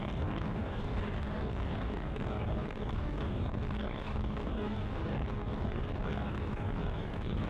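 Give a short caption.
Small drone's motors and propellers running steadily and loud, heard right up close through its own onboard camera microphone, with a constant pitch.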